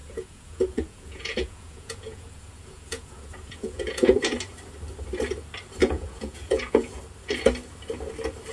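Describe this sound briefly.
Chinchilla moving and running in an exercise wheel: irregular clicks, taps and knocks from its feet and the turning wheel.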